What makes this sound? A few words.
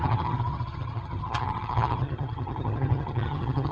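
motorcycle engine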